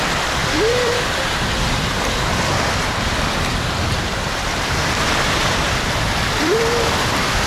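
Steady wind buffeting the microphone over small waves washing onto a sandy shore. Twice, about half a second in and near the end, a person gives a short rising "mm" hum while chewing.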